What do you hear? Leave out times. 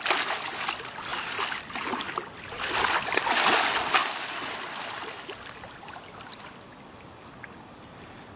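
New Zealand sea lion pup splashing and thrashing in shallow water: a series of separate bursts of splashing and sloshing.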